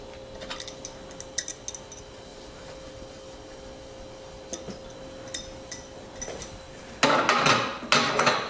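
Metal hand tools clinking against a steel bicycle bottom bracket as a wrench and lock-ring tool are fitted on, in scattered light clicks. Near the end comes a louder, rough metal clatter lasting nearly two seconds.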